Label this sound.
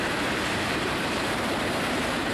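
freight train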